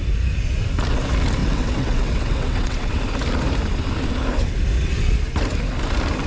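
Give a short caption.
Wind buffeting the camera microphone and a mountain bike's knobby tyres rolling over packed dirt during a fast descent: a loud, steady rumble and rush with a few brief dips.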